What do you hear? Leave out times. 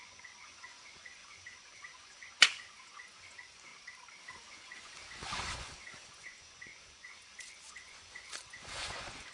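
Water dripping and pouring.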